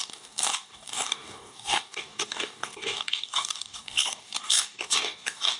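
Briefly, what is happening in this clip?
Close-miked eating: crunching bites of fried tortilla chips and crisp-fried birria tacos with chewing in between.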